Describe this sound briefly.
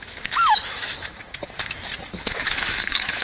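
Labrador retrievers splashing into a pond and swimming hard, the water churning.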